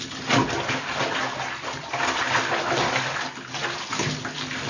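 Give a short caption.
Water splashing and soapy skin being scrubbed as a person washes himself in a bath, in uneven surges with short pauses.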